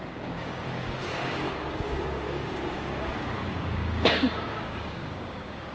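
Low rumbling handling noise on a clip-on microphone as a boy moves and handles a handheld microphone, with one short sharp burst about four and a half seconds in.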